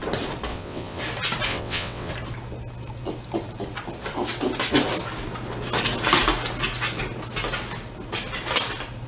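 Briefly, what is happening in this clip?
A dog left home alone making short, irregular vocal noises again and again, with a steady low hum behind.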